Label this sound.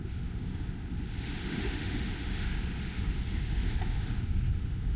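wind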